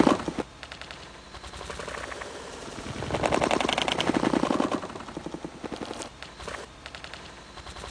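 A large smallmouth bass hitting a topwater lure: a loud splash right at the start, then a long, fast run of clicks while the hooked fish splashes at the surface, loudest a little past the middle.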